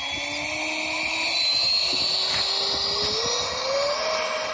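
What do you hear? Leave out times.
Electric ducted fan of a 70mm 3D-printed BAE Hawk model jet spooling up for its takeoff run.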